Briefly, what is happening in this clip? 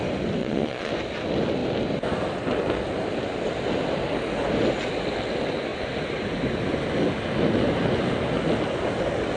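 Wind rushing over a cyclist's helmet-camera microphone while riding on a road, mixed with road and traffic noise.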